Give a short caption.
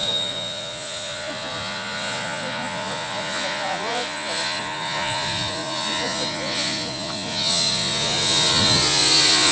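Radio-controlled scale MD 500 model helicopter flying past, with the high steady whine of its motor and rotors.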